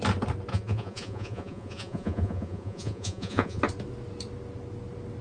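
A run of light, irregular clicks and taps, about a dozen spread over four seconds, the sharpest near the start: makeup items, a compact and a brush, being picked up and handled.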